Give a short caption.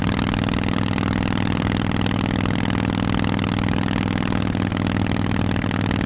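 Harley-Davidson Forty-Eight's 1200 cc V-twin running loud through Vance & Hines exhausts at a steady engine speed.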